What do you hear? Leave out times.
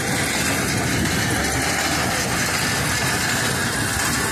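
New Holland 315 small square baler running behind a Kubota tractor while baling hay, with the baler's mechanism and the tractor's engine together making a loud, steady mechanical noise.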